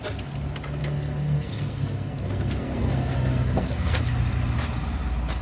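Low, steady engine hum of a motor vehicle running, a little louder in the second half, with a few light clicks.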